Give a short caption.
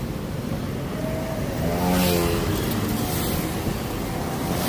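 Road traffic: motor vehicles passing.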